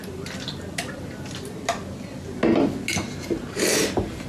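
Handling noise from a drink can being shaken and fiddled with in a failed try at opening it: small clicks, a sharp knock about two and a half seconds in, and a short scrape about a second later.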